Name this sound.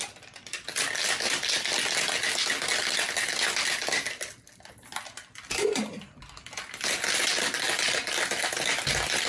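cocktail shaker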